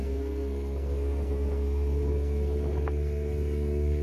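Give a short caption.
Outboard motor of a small open boat running steadily under way.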